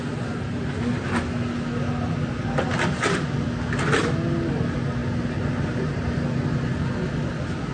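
Street ambience in a narrow alley: a steady mechanical hum carrying one constant low tone that stops near the end, with a few sharp clicks and knocks about three to four seconds in.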